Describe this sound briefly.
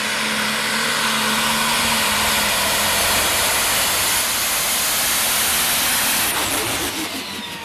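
A turbocharged Super Stock/Pro Stock pulling tractor engine makes a run. It lopes with a rising turbo whine.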